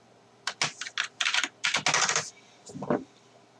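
Typing on a computer keyboard wrapped in a clear plastic cover: a quick run of keystrokes, then a brief low sound near the end.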